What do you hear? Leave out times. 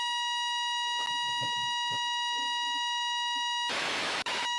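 FM radio receiver audio of the AO-92 (Fox-1D) satellite downlink.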